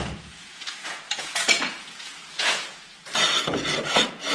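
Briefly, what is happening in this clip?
A hand tool worked over wood in repeated strokes.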